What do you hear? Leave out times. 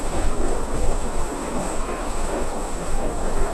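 Woodland ambience.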